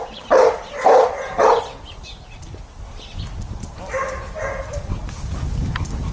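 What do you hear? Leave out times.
A dog barking.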